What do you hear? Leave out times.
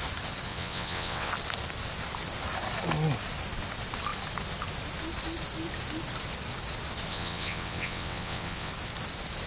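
Steady, high-pitched chorus of insects.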